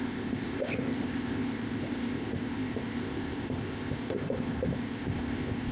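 Steady low electrical hum, like a fan or appliance, with a few faint short clicks and taps, the clearest about half a second in and again around four seconds in.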